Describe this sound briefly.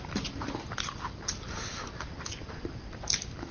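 Close-up eating sounds: a person chewing and crunching mouthfuls of rice and crisp fried crackers.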